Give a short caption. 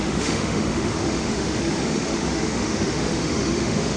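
Stationary R142A subway train standing with its doors open, its air-conditioning and onboard equipment running: a steady hum with a thin, constant high whine.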